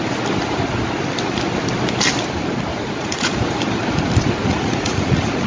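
Plastic wrapper of a Malkist biscuit packet crinkling as fingers pick at and tear it open, with scattered sharp crackles, the loudest about two seconds in, over a steady background hiss.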